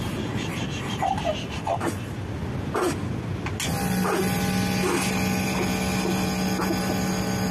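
Electric nebulizer switched on about three and a half seconds in, then running with a steady hum while it mists medicine to a sleeping infant for her cough. Before it starts, a few soft rustles and clicks.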